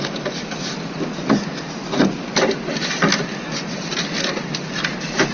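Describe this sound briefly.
Plastic car dashboard trim pieces being handled and pushed into place: scattered clicks and knocks.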